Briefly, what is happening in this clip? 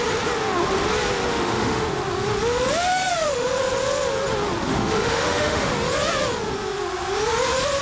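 Mini FPV racing quadcopter's four Cobra 2204 2300kv brushless motors driving 5045 tri-blade props, a steady whine that rises and falls in pitch as the throttle is worked.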